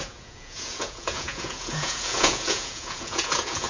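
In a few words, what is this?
packaging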